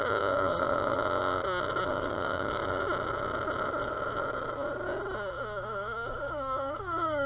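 A man's long, high-pitched drawn-out vocal whine of indecision. It is held steady, then wavers up and down in pitch over the last few seconds before breaking off.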